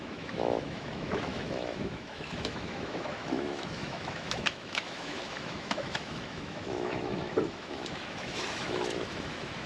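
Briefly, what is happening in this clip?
Wind buffeting the microphone and sea noise around a small boat, with a few brief faint grunts from a freshly landed John Dory and occasional clicks and knocks of handling.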